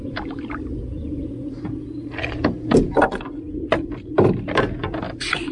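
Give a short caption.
Irregular knocks and clatter of things being moved about in a canoe.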